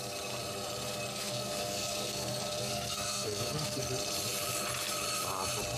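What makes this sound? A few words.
grinding wheel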